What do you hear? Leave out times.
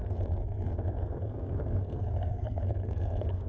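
Mountain bike riding a dirt trail: a steady wind rumble on the microphone and tyre noise, with scattered clicks and rattles from the bike over the ground.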